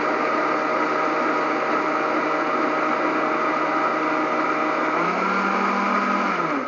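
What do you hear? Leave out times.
Countertop blender motor running steadily, loud, blending ice, frozen orange juice concentrate and milk into a frothy drink.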